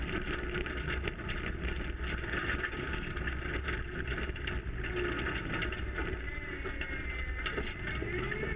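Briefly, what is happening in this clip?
Long-travel Ford Raptor prerunner truck driving over desert dirt, heard from a camera mounted on it: steady engine and road noise with many small knocks and rattles.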